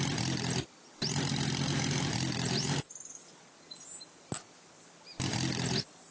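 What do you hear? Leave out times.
A small engine-like motor running steadily in three spells, each starting and cutting off abruptly.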